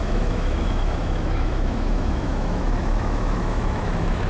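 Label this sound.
vehicle engine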